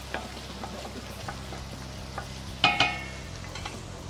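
A spoon stirring tortellini in a stainless-steel pot of boiling water, with a few light taps against the pot. A single loud, ringing clink comes about three seconds in.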